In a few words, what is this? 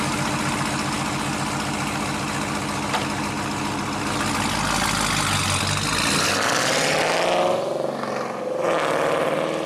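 car engine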